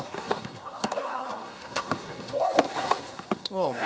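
A tennis rally on a clay court: racket strikes on the ball about once a second, several of them with a player's short grunt.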